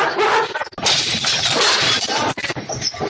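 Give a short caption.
A house shaking in a strong earthquake.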